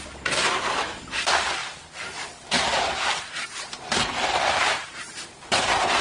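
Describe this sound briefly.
A shovel scraping into and tossing wet gravelly sand in a steel trailer bed.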